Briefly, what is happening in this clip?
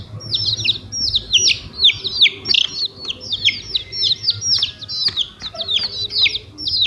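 Several young chicks peeping nonstop as they feed: a rapid stream of short, high cheeps, each one falling in pitch.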